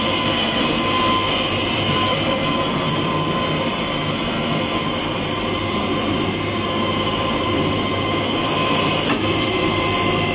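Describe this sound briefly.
Electric pipe threading machine running at its slow speed while its die head cuts threads on a 3-inch (80 mm) mild steel pipe: a steady mechanical running noise with a few steady tones.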